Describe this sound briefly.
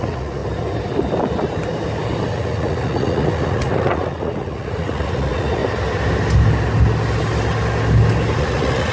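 BNSF diesel locomotives running as they approach and pass close by, a steady low engine drone that grows louder as the lead units come alongside.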